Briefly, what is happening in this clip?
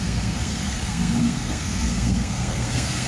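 GWR Manor class 4-6-0 steam locomotive pulling a train of carriages away from a station, heard from a carriage window.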